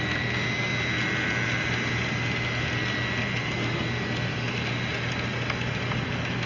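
Model freight cars rolling past on three-rail model railroad track: a steady whirring rush of wheels on rail over a low hum. It cuts off abruptly with a click near the end.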